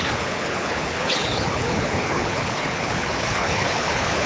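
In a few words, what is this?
surf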